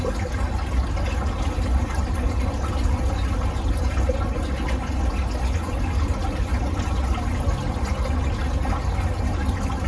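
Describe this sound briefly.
Steady rain falling on garden plants and pots.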